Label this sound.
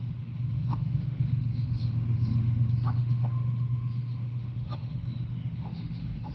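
chicken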